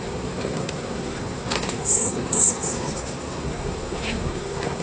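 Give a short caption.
Steady hum of a swarm of Russian/Carniolan honey bees buzzing around a newly installed hive.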